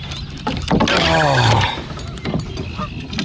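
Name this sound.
fish splashing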